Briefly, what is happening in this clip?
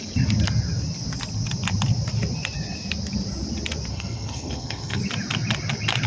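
Steady high-pitched insect chorus, typical of crickets.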